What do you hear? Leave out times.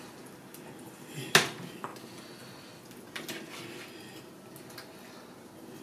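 A cooking spoon stirring soup in a stainless steel pot, clinking against the metal pot.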